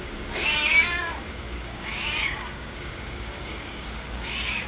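A cat meowing three times, about a second and a half apart. Each meow rises then falls in pitch, and the first is the loudest.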